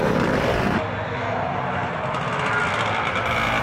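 Motocross bike engines running on the track, heard at a distance. A little after a second in, the sound changes abruptly and becomes duller.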